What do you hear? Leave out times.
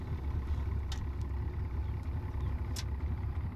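Boat's outboard motor running steadily, with a few sharp knocks scattered through.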